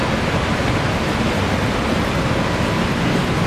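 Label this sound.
ambient noise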